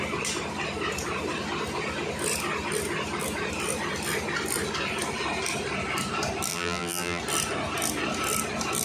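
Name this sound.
ratchet wrench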